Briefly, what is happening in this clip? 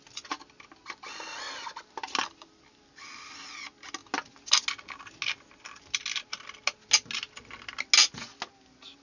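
A wooden drawer running in and out on metal drawer slides, with repeated clicks and knocks.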